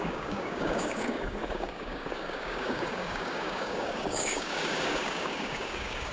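Small waves washing and lapping against a rocky shoreline: a steady rushing, splashing noise.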